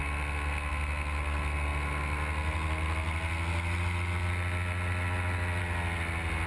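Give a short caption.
Powered paraglider's Simonini two-stroke engine and propeller running steadily in flight.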